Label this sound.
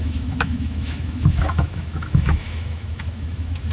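light switch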